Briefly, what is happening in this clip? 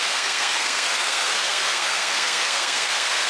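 Steady white-noise hiss played through a band-pass EQ in FL Studio, so it is thin in the bass and bright in the treble.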